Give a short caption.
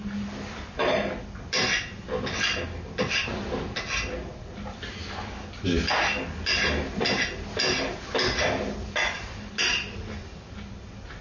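Cutlery clinking and scraping against plates and dishes during a meal, in irregular bursts of short, sharp clinks.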